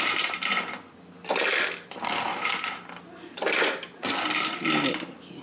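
Handfuls of roasted walnuts and almonds dropped into a plastic food-chopper bowl, clattering in several irregular bursts.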